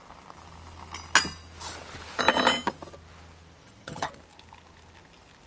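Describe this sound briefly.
Spoon and metal camp pot clinking and scraping.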